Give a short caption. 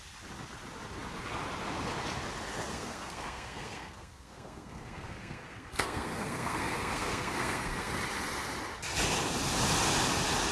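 Ocean surf breaking on a sandy beach.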